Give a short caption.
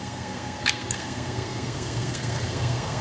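Plastic thermostat safety cover on an electric water heater being worked loose and pulled off by hand: three sharp clicks and snaps over a low steady hum.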